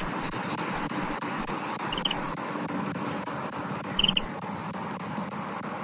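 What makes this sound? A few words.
animal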